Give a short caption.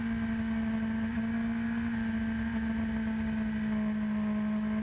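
BMW S1000RR inline-four engine heard from on the bike, running at fairly steady revs with the pitch drifting gently up and down.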